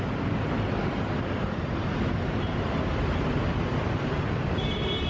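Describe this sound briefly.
Steady roar of urban road traffic mixed with a KRL electric commuter train running on the line.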